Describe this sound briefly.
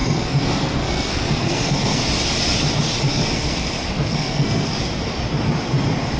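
N700S Shinkansen train departing, its cars rolling past at gathering speed: a steady rush of wheel and running noise with a rhythmic knocking from the wheels.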